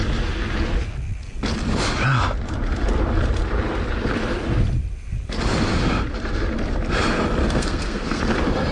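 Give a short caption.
Mountain bike descending a rough dirt and rock trail: tyre noise over dirt and stones with frequent knocks and rattles as the bike hits bumps, under heavy wind buffeting on the microphone.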